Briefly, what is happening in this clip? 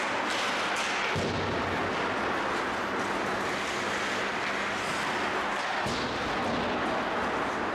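Ice hockey rink ambience picked up during play: a loud, steady rushing noise whose low rumble swells and drops a few times.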